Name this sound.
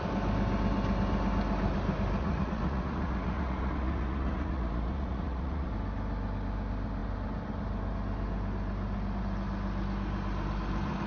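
tractor engine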